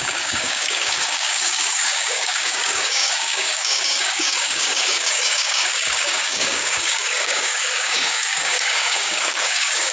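Shallow stream water running and splashing as people wade through it, with irregular small splashes over a steady high whine.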